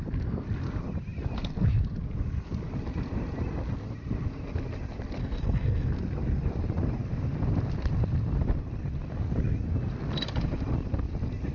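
Wind buffeting the microphone and the rumble of mountain bike tyres rolling fast over a rocky dirt trail, with a few sharp clicks and knocks from the bike over the rocks.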